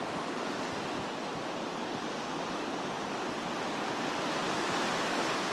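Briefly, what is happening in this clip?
Black Sea surf breaking in the shallows and washing up a flat sandy beach.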